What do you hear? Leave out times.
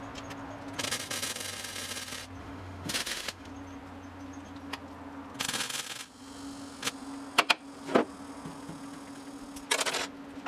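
MIG welder laying short welds on sheet-metal patches: four bursts of arc crackle.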